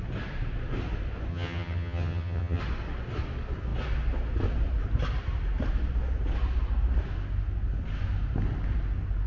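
Footsteps of a person walking at a steady pace on a hard stone floor, about two steps a second, over a low rumble of handling noise.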